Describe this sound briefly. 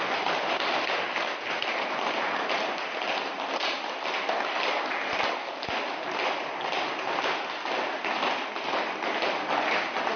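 A large group of schoolchildren clapping continuously with flat palms, many hands overlapping into a steady, dense patter of claps, as part of a clapping exercise.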